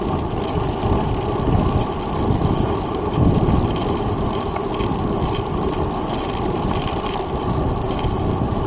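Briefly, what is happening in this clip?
Muffled, steady rumble of wind buffeting and tyre noise picked up by a handlebar-mounted GoPro Hero 2 on a mountain bike rolling along a paved trail, with uneven low thumps from bumps in the path.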